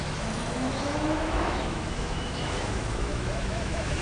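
City street traffic: a steady low rumble of cars, with one vehicle's engine rising in pitch as it pulls away during the first second or so.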